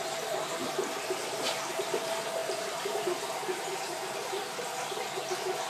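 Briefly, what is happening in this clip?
Aquarium filter water running steadily into the fish tank, with a faint steady hum underneath.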